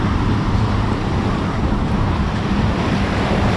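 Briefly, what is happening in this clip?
Surf washing and breaking against the rocks of a jetty, a steady rush of water, with wind on the microphone.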